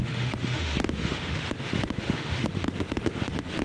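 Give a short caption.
Consumer-grade (1.4G) fireworks firing a dense, continuous barrage.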